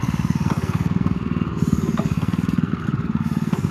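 Small engine on a kerb-painting machine running steadily with a fast, even beat, and a high hiss above it that stops and starts about every second and a half.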